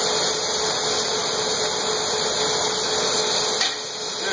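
Steady hiss of a glassblower's hand torch flame over the hum of a glass lathe, running without a break; the level dips briefly about four seconds in.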